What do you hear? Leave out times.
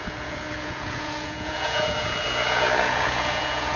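Electric SAB Goblin 700 Competition RC helicopter in flight, its motor and rotor whine rising and falling in pitch as it manoeuvres.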